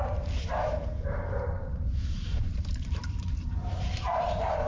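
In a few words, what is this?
dog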